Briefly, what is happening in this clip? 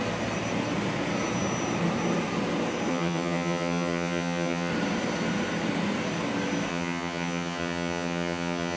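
Steady outdoor background hum of distant machinery, with a faint whine that wavers slowly in pitch.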